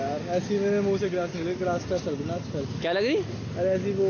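A man's voice talking, with a short rising vocal cry about three seconds in, over light street traffic.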